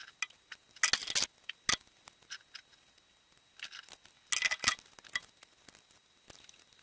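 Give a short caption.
Dry grapevines rustling and crackling in short, irregular bursts with small clicks and snaps as they are bent and woven around stick stakes into a basket.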